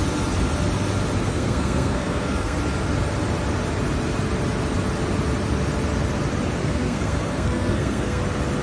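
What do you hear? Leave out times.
Plastic film pelletizing line running: a steady, loud machinery noise, an even hiss with a constant hum in it.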